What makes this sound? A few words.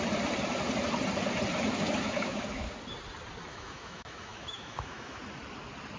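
stream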